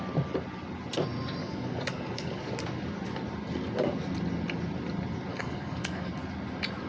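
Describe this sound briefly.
Shell being picked and peeled by hand off a boiled balut (fertilized duck egg).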